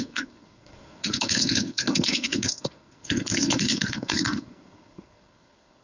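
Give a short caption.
Typing on a computer keyboard.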